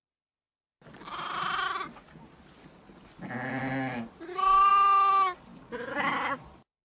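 Sheep bleating: four separate bleats after a second of silence. The third, about four and a half seconds in, is the loudest and clearest, a steady-pitched baa.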